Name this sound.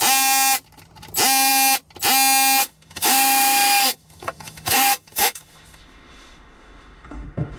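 rotary hammer drill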